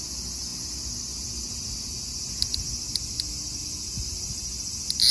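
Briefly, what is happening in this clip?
Large brown cicada (aburazemi) singing.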